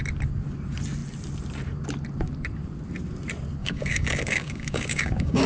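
Handling noise from a spinning rod and reel: scattered light clicks and scrapes over a faint steady low hum, with a brief louder rushing burst about five and a half seconds in.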